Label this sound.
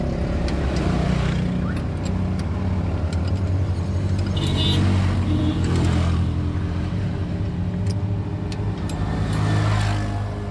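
diesel engine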